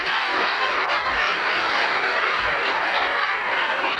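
Live audience applauding steadily in response to a joke.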